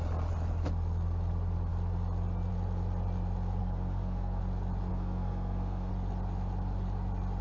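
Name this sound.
aircraft engine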